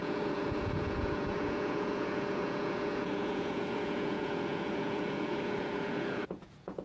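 Steady whir of a small electric fan with a low hum, which cuts off suddenly near the end, followed by a few light clicks.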